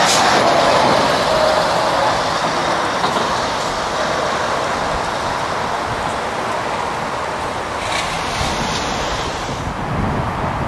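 Scania tractor unit towing a low-loader trailer driving past and away, its engine and tyre noise loudest at first and fading gradually.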